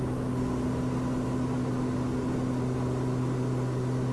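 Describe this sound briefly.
Beechcraft King Air F90's twin turboprop engines and propellers at takeoff power through the takeoff roll and initial climb, heard inside the cockpit as a loud, steady, deep propeller drone with a thin hum above it.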